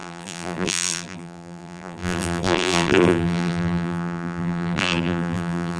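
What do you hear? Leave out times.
Sharp metallic clinks and knocks from hand work on a bicycle's crank and bottom bracket.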